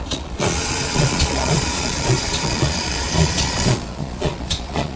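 Steam hissing from a Collett 6400 class 0-6-0 pannier tank steam locomotive. It starts about half a second in and stops sharply about four seconds in, over the low rumble and repeated clicks and knocks of the train.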